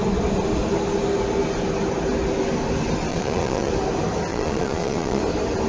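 Tram-track sweeper truck working the tram tracks: a steady, loud mechanical drone of its engine and sweeping gear, with one constant mid-pitched tone running through it.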